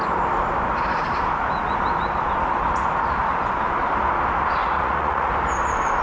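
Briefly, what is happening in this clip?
Steady outdoor background rush at a constant level, with brief bird chirps and short trills scattered through it.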